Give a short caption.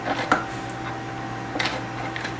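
A few light clicks and knocks of rechargeable batteries being slid into a metal flashlight tube and the flashlight being handled, over a steady low hum.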